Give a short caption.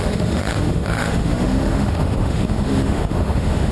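Gas Gas dirt bike engine running while ridden along a trail, its note rising and falling with the throttle.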